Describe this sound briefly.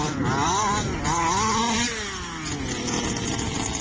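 Small two-stroke engine of a gas-powered radio-controlled car revving up and down again and again under the throttle.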